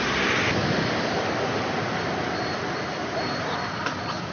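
Steady hiss of rain and wet-road traffic, slowly fading, with a few faint ticks near the end.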